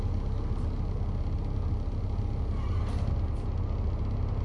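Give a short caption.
Alexander Dennis Enviro400 double-decker bus's diesel engine and drivetrain heard from inside the upper deck while driving.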